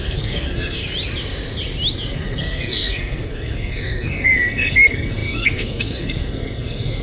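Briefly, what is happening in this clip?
A dense chorus of many songbirds singing and chirping over one another, with short rising and falling notes and no let-up.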